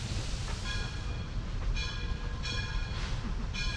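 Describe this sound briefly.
Steam train running with a steady rumble.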